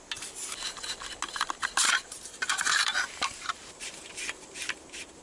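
Hand ice auger being handled and its folding crank handle opened and locked: irregular metal clicks and knocks with scraping and rustling, loudest about two and three seconds in.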